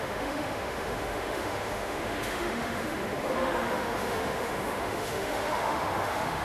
mannheim main station, hall
recorded june 29th, 2008.
part 1 of recording.
project: "hasenbrot - a private sound diary"
Mannheim, Germany